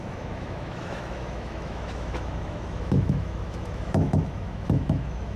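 Steady low hum of an idling truck, then from about halfway through a run of sharp knocks in quick pairs, about one pair a second.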